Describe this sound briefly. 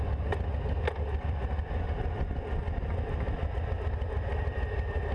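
Harley-Davidson Sportster XL883's air-cooled V-twin engine running steadily while the motorcycle is ridden.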